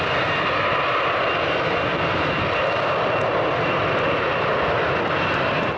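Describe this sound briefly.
Jet engines of an Airbus A320-family airliner at takeoff thrust. A steady roar carries a high whine as the aircraft starts its takeoff roll.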